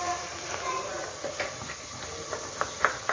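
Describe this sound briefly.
A small steel bowl knocking against a frying pan as the last of the sliced onions is tipped in.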